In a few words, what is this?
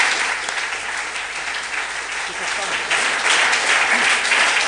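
applause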